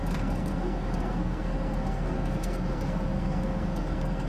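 Steady low rumble of a car's engine idling, heard from inside the cabin, with a constant hum. A few faint clicks are heard over it.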